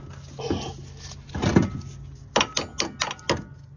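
Hand tools working on a stuck front strut assembly: a rough scraping knock, then from about halfway a quick run of sharp metallic clicks or knocks, about five a second.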